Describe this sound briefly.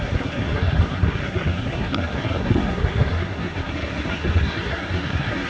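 Electric-hauled container freight train passing.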